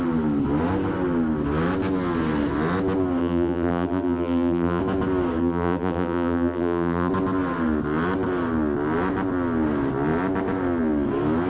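A motorcycle engine revved up and down again and again in a steady rhythm, a bit more than once a second, then held at a steady pitch near the end.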